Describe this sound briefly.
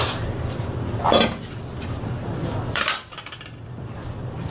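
A stainless steel mixing bowl set down on a countertop with a knock.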